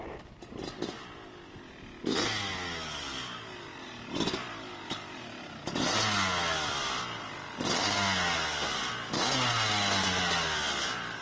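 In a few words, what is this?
dirt bike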